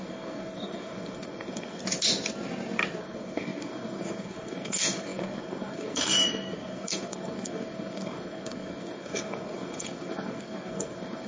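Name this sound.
lobster shell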